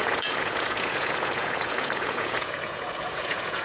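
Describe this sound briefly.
Dry fish and vegetable curry boiling in an open metal pot over a wood fire: a steady bubbling hiss.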